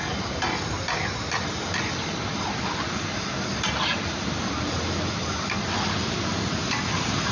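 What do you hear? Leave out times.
Metal spatula scraping and clinking against a large flat tawa while beef liver cubes are stirred and fried in oil, over a steady sizzle.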